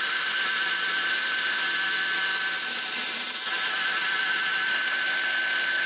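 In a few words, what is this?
belt grinder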